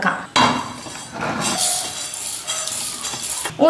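Fenugreek seeds dry-roasting in a steel pan, being stirred so they scrape and rattle on the metal with a light sizzle. It starts suddenly about half a second in.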